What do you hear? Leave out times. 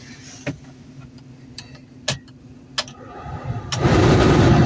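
A Ford Explorer's 4.0 V6 idling as a faint steady hum inside the cabin, with a few light clicks from the dash controls.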